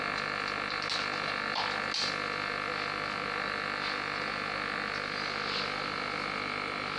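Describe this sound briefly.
Aquarium filter running with a steady hum and bubbling at the water surface.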